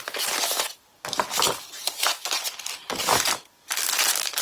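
Clear plastic packaging crinkling and rustling as it is handled, in irregular crackles that cut out briefly twice.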